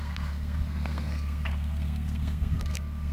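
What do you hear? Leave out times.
Off-road 4x4's engine idling steadily, a continuous low drone, with a few light clicks and knocks over it.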